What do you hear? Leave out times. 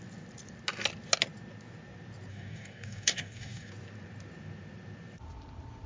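Thin copper pipes handled on a workbench: a few sharp clicks and knocks as they are picked up and laid down.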